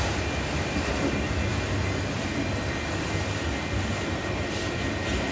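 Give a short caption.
Autorack freight cars rolling past close by: a steady rumble of steel wheels on rail with a rhythmic clickety-clack and a few sharper clanks along the way.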